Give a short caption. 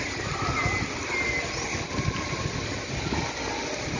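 Urban park ambience.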